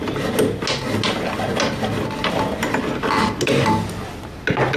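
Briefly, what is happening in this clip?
Hand tools scraping and clicking against the steel cutterhead and knife of a Belmash 2200 three-knife thickness planer during a knife change. Irregular small clicks and rubbing, with a few sharper clicks.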